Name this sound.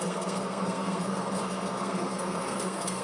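lathe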